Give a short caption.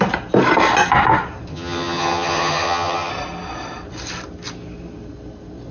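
Dishes clattering on a wooden table with a quick run of sharp knocks.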